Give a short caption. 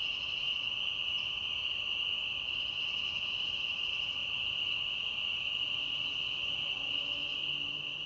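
Steady chorus of insects, a continuous high trill that does not let up.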